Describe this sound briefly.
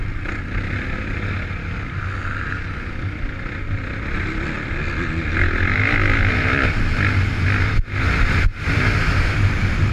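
Honda CRF450 single-cylinder four-stroke motocross engine running hard under way, revving up and down as the throttle opens and closes, surging louder several times, heard from a camera mounted on the bike or rider.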